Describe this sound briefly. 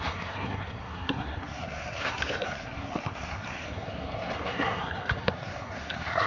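Shallow canal water sloshing and splashing as a person wades through it, sweeping a scoop net and an electrofishing probe, with a few sharper splashes.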